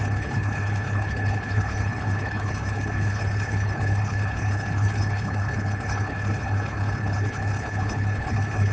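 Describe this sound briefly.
ThyssenKrupp MS-10 vibratory pile-driving hammer running steadily on a steel pipe pile: a continuous heavy mechanical drone with a steady high-pitched whine over it.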